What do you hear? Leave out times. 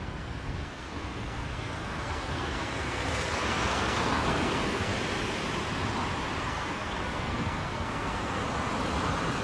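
Airbus A340's four jet engines running at low taxi thrust as it rolls into line-up position.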